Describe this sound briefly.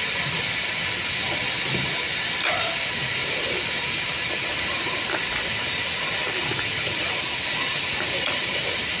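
Close-up eating sounds of someone chewing a mouthful of duck and rice by hand: a few sharp mouth clicks and smacks over a steady hiss.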